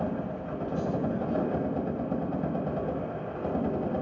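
Volcano seismogram sped up about 200 times and played through loudspeakers: a steady, dense low rumble of countless overlapping pops, each pop one small volcanic earthquake. It is the earthquake swarm, or tremor, building in intensity toward a major eruption.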